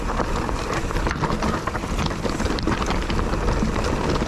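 Mountain bike riding down a dirt and rock trail: tyres rumbling over the ground, with frequent short rattles and clicks from the bike, and wind buffeting the microphone.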